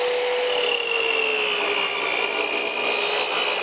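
TNT 8-inch sliding miter saw running and crosscutting a wide wooden board. Its motor whine drops in pitch about a second in as the blade bites into the wood under load.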